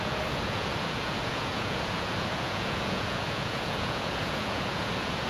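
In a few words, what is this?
noise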